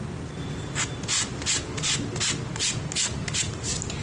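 A small piece of cardboard scraped and dabbed over wet paint on paper: a run of about nine short scratchy strokes, two or three a second, starting about a second in.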